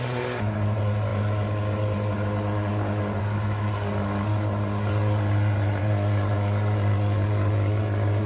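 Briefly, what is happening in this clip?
Handheld thermal fogging machine, a pulse-jet insecticide fogger, running with a steady loud drone as it sprays mosquito fog.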